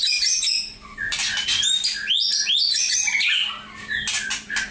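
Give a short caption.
White-rumped shama (murai batu) singing loudly in phrase after phrase of rapid sweeping whistles and sharp clicking notes, each burst separated by a short pause.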